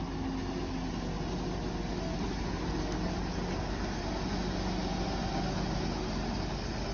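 Hyundai wheeled excavator's diesel engine running steadily as the machine digs soil and swings loads into a dump truck.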